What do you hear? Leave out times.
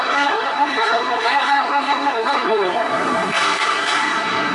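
Train horn sounding several notes at once.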